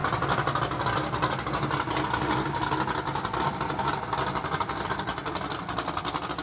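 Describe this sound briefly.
Rock bouncer buggy's engine idling steadily.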